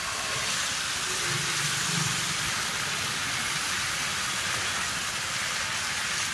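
Steady hiss of heavy rain and tyres on a flooded road, heard from a moving vehicle, with a faint low engine hum rising briefly about one and a half seconds in.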